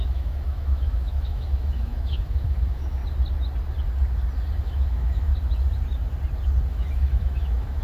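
Small birds chirping faintly and repeatedly over a steady low rumble.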